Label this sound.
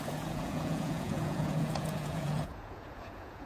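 engine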